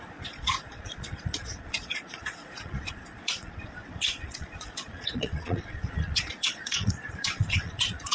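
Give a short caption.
Close-up eating sounds: chewing and wet mouth clicks, with fingers mixing rice and curry on a plate. It comes as many short, sharp clicks at an uneven pace.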